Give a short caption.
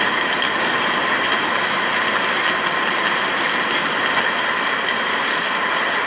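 Dozens of wire-driven white discs of a kinetic sound sculpture spinning and knocking against a hard floor all at once.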